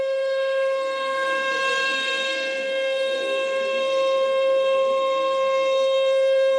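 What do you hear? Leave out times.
American Signal T-135 rotating outdoor warning siren sounding a steady single-tone test alert. Its one unbroken pitch swells and fades as the horn turns toward and away.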